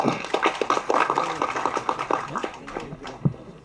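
Audience applauding in scattered claps, thinning out and stopping about three and a half seconds in.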